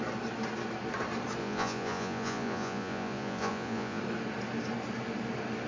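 A metal baking sheet knocks and scrapes as baked sliced almonds are slid off it onto a steel counter, giving a few sharp clicks and taps in the middle. A steady ventilation hum runs underneath.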